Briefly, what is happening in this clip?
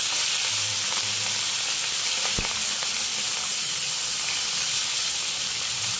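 Dried salted fish (tuyo) sizzling steadily in hot cooking oil in a wok, with more fish laid in with tongs.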